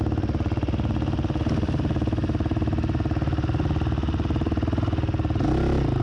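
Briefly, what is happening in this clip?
KTM dirt bike engine running at low speed on a wooded trail, its pitch wavering up and down as the throttle is worked.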